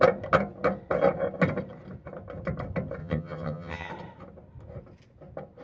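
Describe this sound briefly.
Quick metallic clicking and rattling from a loose trailer hitch ball and its Extreme Max hitch mount being turned and worked by hand.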